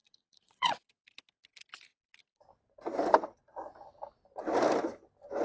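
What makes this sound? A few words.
sewing machine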